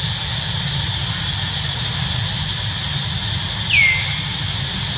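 Outdoor background of a steady low rumble and a steady high hiss, with one short downward-sweeping chirp about four seconds in.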